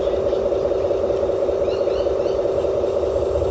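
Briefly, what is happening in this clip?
Steady, even engine-like hum from the radio-controlled excavator and dump truck models, with a low rumble under it and a few faint ticks.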